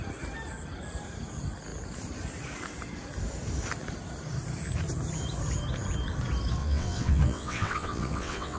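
Wind buffeting the microphone with a low, uneven rumble that grows stronger near the end, over a faint steady high-pitched insect drone.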